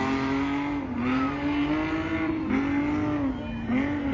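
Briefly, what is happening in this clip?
A car engine revving hard during a burnout/donut, its note rising and dipping again and again, over the continuous screech of spinning tires.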